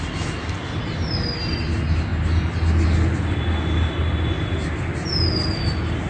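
Outdoor background: a steady low rumble with two short, falling bird whistles about four seconds apart.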